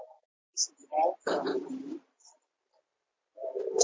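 A lecturer's speech broken by pauses, with two short runs of words and dead silence between them.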